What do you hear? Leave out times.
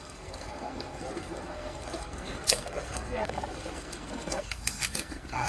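Two metal Beyblade spinning tops spinning in a plastic stadium bowl: a faint steady whir.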